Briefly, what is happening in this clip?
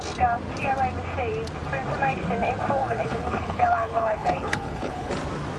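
A police car driving up, its engine a low steady hum.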